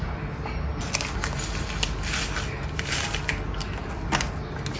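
Foil spice sachet crinkling and rustling as achari masala powder is shaken out of it into a bowl. The crinkles come in a quick run from about half a second in until near the end, over a low steady room hum.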